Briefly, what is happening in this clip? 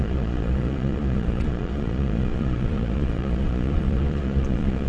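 Steady low rumble of a car's engine and tyres heard from inside the cabin while driving slowly on a snowy road.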